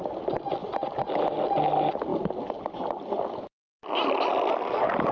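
Underwater sound picked up by a camera in the sea: many sharp clicks over a dense crackling wash of water noise, with a short low tone about one and a half seconds in. The sound drops out completely for a moment just before four seconds, then returns as a denser crackle.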